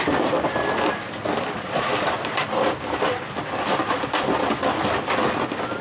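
Latex balloons being handled and tied into a cluster: rubber rubbing and squeaking, with scattered light knocks.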